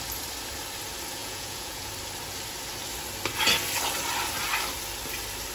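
Garlic and ginger paste, ground onion and whole spices sizzling steadily in hot oil in a pan. A spoon knocks and scrapes through the mixture, stirring it, from about three seconds in.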